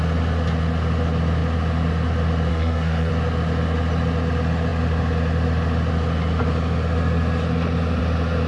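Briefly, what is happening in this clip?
Komatsu PC200 long-arm excavator's diesel engine running steadily while it works.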